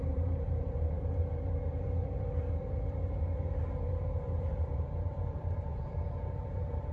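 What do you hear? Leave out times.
Scania N94UD bus driveline heard from inside the saloon while driven hard: the engine runs under heavy load with a loud differential whine whose pitch climbs steadily as the bus gathers speed.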